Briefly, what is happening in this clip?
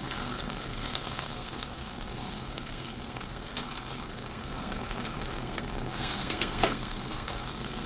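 Pan-fried dumplings sizzling in oil on a flat griddle, a steady hiss, with occasional sharp clicks and taps of metal tongs as they are turned and lifted.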